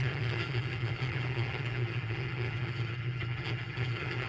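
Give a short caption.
Big-block V8 dirt modified race engine running hard under racing load, heard from inside the car's open cockpit, its note easing and climbing a little through the laps.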